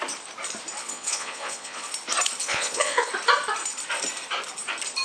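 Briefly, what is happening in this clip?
A dog whimpering and giving short excited yips while it runs about in play, with scattered scuffs and knocks from its running.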